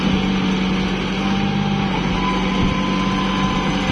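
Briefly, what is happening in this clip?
Farm tractor engine running steadily, the tractor working in deep mud, with a constant low hum.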